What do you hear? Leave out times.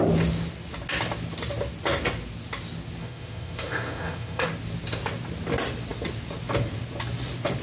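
Honda S2000 rear driveline giving sharp popping clunks as one rear wheel hub is lifted on a jack stand, which the owner puts down to the rear differential.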